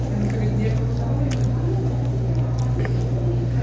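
A man chewing a mouthful of food, with faint voices and a steady low hum behind.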